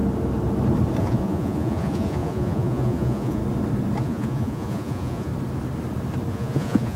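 Steady engine and road noise heard inside a moving Mercedes-Benz car's cabin at low speed, with one brief click near the end.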